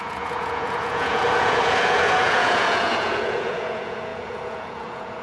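Freight train passing: wheels rolling on the rails, the noise swelling to a peak about halfway through and then easing off, with a few steady whining tones over it.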